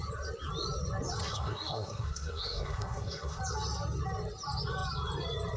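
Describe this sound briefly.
Birds chirping in quick, scattered short chirps over a steady low rumble.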